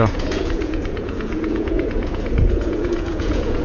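A flock of domestic pigeons cooing, a steady low overlapping cooing throughout, with one short low thump about two and a half seconds in.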